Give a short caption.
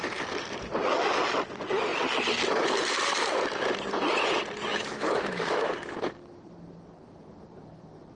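Vintage Tamiya Hornet RC buggy driving on gravel: its brushed 540 electric motor and gearbox whine over the crunch and scrape of tyres on loose stones.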